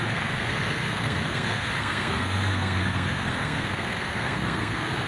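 Floodwater rushing and churning through a street, a steady loud rush, with a vehicle engine's low hum underneath.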